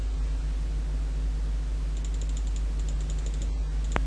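Steady low hum, with a quick run of faint computer clicks about two seconds in and a single sharper click near the end.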